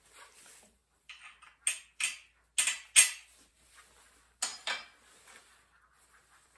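Hand tools and steel parts clinking and knocking against each other while a car steering rack is worked on: a string of sharp metal clanks, mostly in pairs, the loudest about three seconds in.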